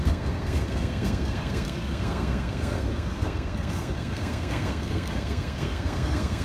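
Freight cars (boxcars and tank cars) rolling slowly past with a steady low rumble of wheels on wet rail and scattered clicks over the rail joints, the train held on its brakes.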